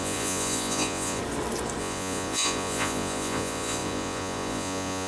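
A steel mixing bowl clinks once sharply against a metal pizza pan as risen pizza dough is tipped out of it, with a couple of fainter ticks about a second in and just after the clink.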